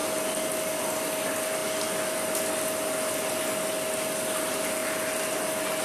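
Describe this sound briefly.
Steady machine-like hum with a rushing, airy noise and one constant mid-pitched tone, unchanging throughout.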